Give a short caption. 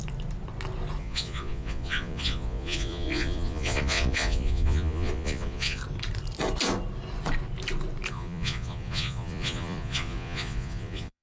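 Close-up eating sounds: chewing and smacking of mouthfuls of rice and fish curry, with wet squelching as fingers mix rice into the curry on a steel plate.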